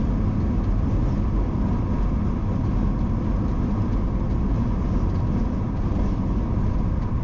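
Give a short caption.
Car driving at steady speed, heard from inside the cabin: an even low rumble of engine and tyre noise with a faint steady hum.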